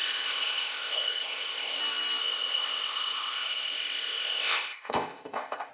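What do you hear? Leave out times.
DEWALT 20V MAX 6-1/2-inch cordless circular saw cutting through a wooden board.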